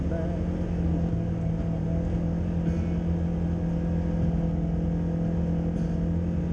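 Side-by-side off-road vehicle's engine running at a steady cruising speed, heard on board as a constant drone with no revving.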